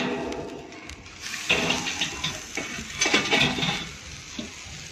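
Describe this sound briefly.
Stingray sizzling in a wire grill basket over hot charcoal, in several bursts, with sharp metal clicks from the basket on the kettle grate.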